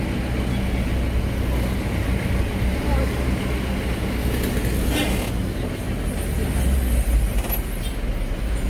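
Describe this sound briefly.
Van engine and road noise heard from inside the cabin while driving: a steady low drone, broken now and then by short knocks and rattles.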